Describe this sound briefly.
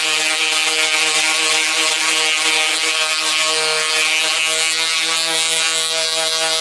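Corded random orbital sander running steadily while sanding a car's steel roof panel down to bare metal: an even motor hum under the hiss of the abrasive pad on metal.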